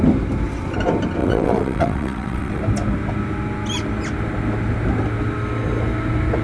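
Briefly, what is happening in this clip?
Traction motors of a JR Kyushu 103 series electric train heard from inside the motor car, whining and rising in pitch as the train pulls away and accelerates. The wheel and rail rumble grows, with a few short crackles and squeals over it.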